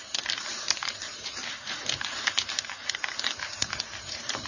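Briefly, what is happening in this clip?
Aerosol spray-paint can hissing in long, steady sprays.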